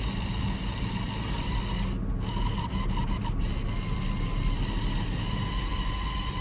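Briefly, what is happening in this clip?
Electric motors and plastic gears of a remote-controlled Lego Technic Volvo L350F wheel loader whining steadily as it drives and pushes snow, the high whine cutting out briefly a few times.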